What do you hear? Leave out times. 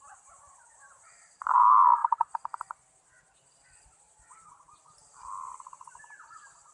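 Zebra dove (merbok) cooing.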